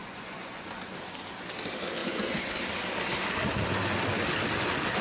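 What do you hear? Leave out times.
Model railway train running past close by, its wheels rolling on the track.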